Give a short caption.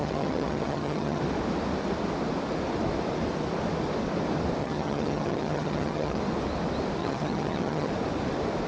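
Steady rush of river water flowing over rocks, unchanging throughout.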